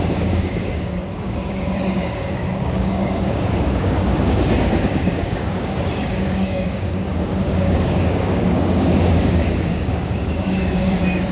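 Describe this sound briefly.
Freight train of autorack cars rolling past at close range.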